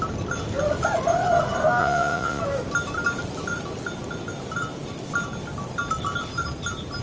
Grizac, Pont-de-Montvert-Sud-Mont-Lozère, France - Chèvres de Philippe et Julien, Grizac . Lozère
Goats grazing in the meadows. Sometimes they are afraid and move in herds.
sound Device Mix Pre6II + Cinela Albert TRI DPA4022.
6 April 2021, 16:03